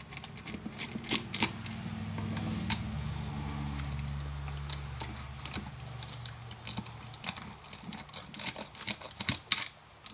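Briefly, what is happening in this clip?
Small clicks and taps of a screwdriver backing Torx screws out of the plastic casing of a Milwaukee M12 rotary tool, with the tool and screws handled on a bench.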